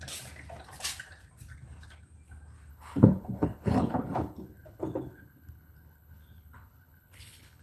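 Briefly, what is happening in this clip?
Short scuffing and rustling noises of hands and tools at work.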